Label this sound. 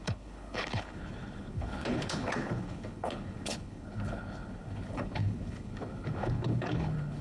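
knocks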